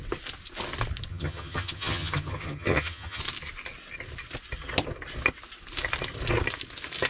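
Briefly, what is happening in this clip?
A short-handled spade digging and scraping into dry dirt and gravel, with irregular scrapes, knocks and small stones clattering.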